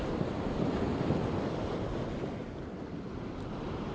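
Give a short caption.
Sea surf breaking and washing over a cobble beach.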